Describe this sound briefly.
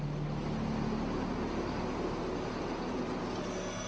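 Combine harvester's belt-and-pulley drives running during a factory function test.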